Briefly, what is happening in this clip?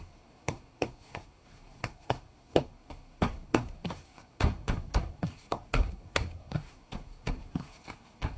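Hands patting and pressing a ball of bread dough flat on a floured countertop.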